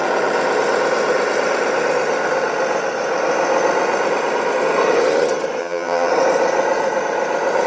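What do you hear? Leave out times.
Electric gear motors and hydraulic pump of a large RC construction model running.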